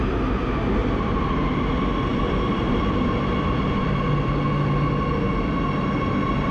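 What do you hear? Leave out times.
Madrid Metro train pulling into the platform.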